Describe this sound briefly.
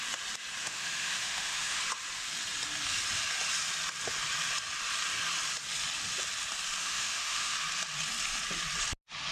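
Food sizzling in hot oil in a metal wok over a wood fire, stirred with a ladle: a steady, loud hiss with a few faint clicks.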